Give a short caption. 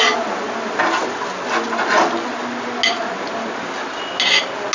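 Metal spatula clinking and scraping against a flat griddle (tawa) and a plate as fried potato patties are lifted off and set down, in irregular short strokes through the whole stretch.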